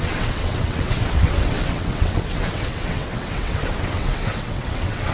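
A felt eraser being rubbed in repeated strokes across a chalkboard, wiping off chalk writing.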